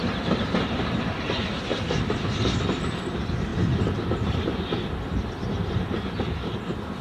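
Steam train hauled by an M7 class 0-4-4 tank locomotive drawing away into the distance: the engine's exhaust and the coaches' wheels clicking over the rail joints fade gradually.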